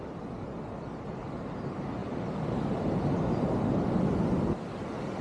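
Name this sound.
ocean waves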